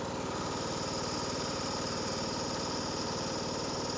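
Riding lawn mower's small petrol engine running steadily, a rapid even chug, with a high steady whine joining about half a second in.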